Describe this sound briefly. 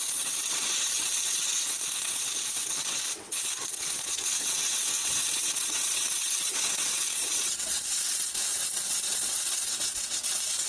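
E6011 stick-welding arc crackling and sizzling steadily at about 80 amps while a vertical root pass is run on steel plate.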